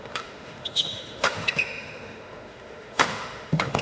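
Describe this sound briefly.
Badminton rally.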